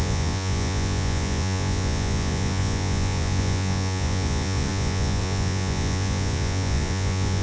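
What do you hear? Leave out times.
Steady drone of a single-engine light aircraft's piston engine and propeller in level flight, heard from inside the cabin, dominated by a strong low hum.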